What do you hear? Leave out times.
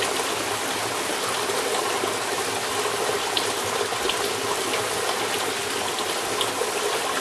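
Steady rushing water: an even, unbroken hiss with faint scattered ticks of drops.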